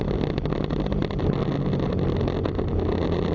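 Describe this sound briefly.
Sport motorcycle engine running at road speed, its pitch stepping up and down several times as throttle and gears change, under a loud steady rush of wind on the onboard camera's microphone.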